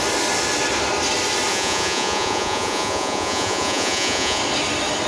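A green bench-mounted metalworking machine running steadily, its rotating head working a rod that is held in it with a wrench. The noise is a continuous mechanical clatter and hum with no pauses.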